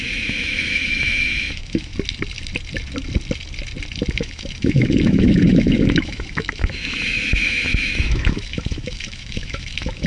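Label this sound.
scuba regulator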